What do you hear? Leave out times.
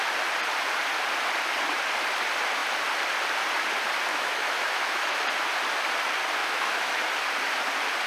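Shallow stream running over stones, a steady rush of water.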